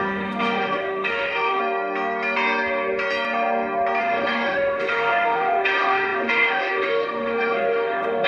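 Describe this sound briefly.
Church bells pealing.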